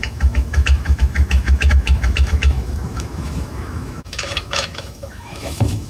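Light metallic clicks and rattles as the crusher housing is worked by hand onto an angle grinder that is switched off: a quick run of about five clicks a second for a couple of seconds, then a few scrapes near the end.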